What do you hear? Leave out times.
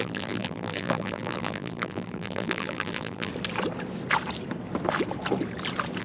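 Water lapping and sloshing around a kayak hull, with many small irregular clicks and knocks.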